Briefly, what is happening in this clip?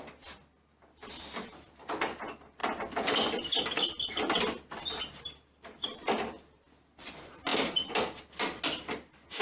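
Plastic grille of a Jeep Cherokee XJ being handled and snapped into place: irregular sharp clacks, knocks and short rattles of plastic against the body, with a few louder snaps spread through.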